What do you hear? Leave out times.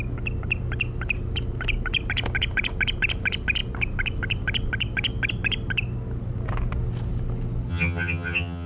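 Osprey calling.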